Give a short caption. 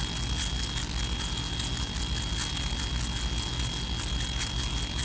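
Steady low hum and hiss of a large hall's room noise, with a thin, constant high whine running through it.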